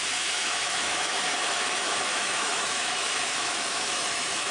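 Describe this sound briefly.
Oxy-fuel cutting torch on a circle-cutter attachment, cutting a 3-inch hole through metal plate: a steady, loud hiss of the cutting jet.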